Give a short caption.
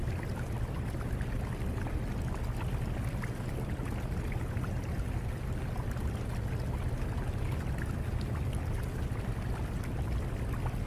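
Steady, unbroken rushing noise like running water, with a heavy low rumble beneath it. This is the masking track of a subliminal audio, which is meant to hide quiet spoken affirmations beneath it.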